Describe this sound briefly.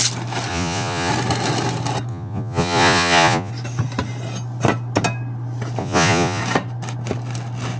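Handling noise: irregular clicks, light clinks and short rustles as the phone and nearby objects are moved about, over a steady low hum.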